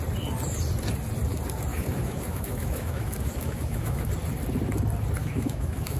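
Guinea pigs munching fresh grass: faint, quick, irregular crunching clicks over a low rumble.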